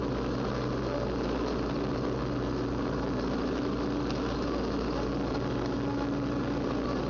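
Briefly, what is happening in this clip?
Riding lawnmower engine running steadily under load while cutting grass.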